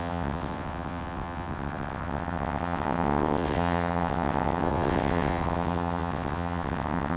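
Diesel truck tractor units and cars driving past in a steady stream on a wet road: low engine hum under continuous tyre hiss on wet tarmac, swelling each time a vehicle passes close.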